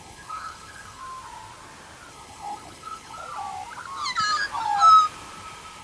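Birds calling with warbling, gliding phrases, then a louder burst of descending calls about four seconds in.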